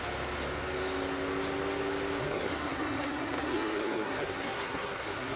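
Volvo Olympian double-decker bus running under way, heard from inside: a low rumble with a steady whine that climbs slowly in pitch as the bus pulls, then drops away about four and a half seconds in.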